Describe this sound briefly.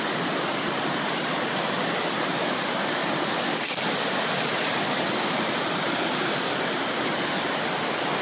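Rushing river rapids.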